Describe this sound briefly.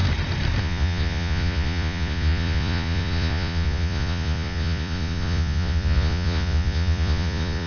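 Motorcycle running at road speed, heard through heavy wind rumble on the onboard microphone.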